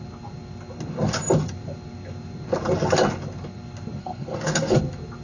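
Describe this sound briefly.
Yacht Controller YAMAS mechanical actuator moving the boat's shift linkage levers under remote control.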